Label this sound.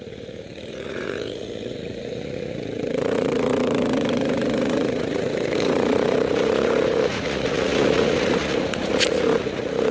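motorcycle engine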